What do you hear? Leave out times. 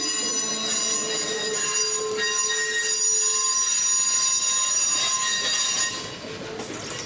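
Steel wheels of slowly rolling passenger coaches squealing against the rails, a shrill sound of several steady tones at once.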